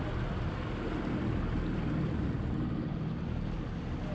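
Yamaha outboard motor running steadily as the boat moves, with water rushing along the hull and wind on the microphone.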